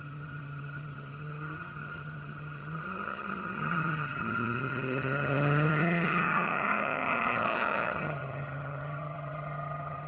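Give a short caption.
Rally car engines at hard throttle on a gravel stage.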